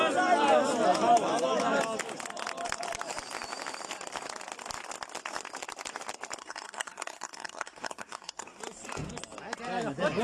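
Men's voices shouting loudly, then a crowd clapping their hands for several seconds, a dense patter of claps; talking starts again near the end.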